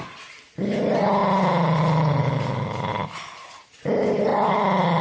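Dog growling: two long, low growls with a short pause between them.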